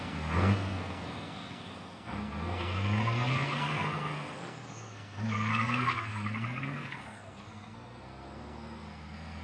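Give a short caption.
1100 bhp racing semi-truck's diesel engine revving up and down again and again as it drifts.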